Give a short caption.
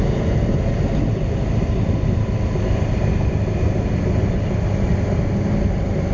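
Sport bike engine running at highway speed under a constant rush of wind and road noise.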